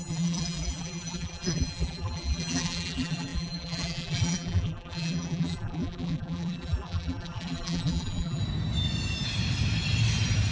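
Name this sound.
freight train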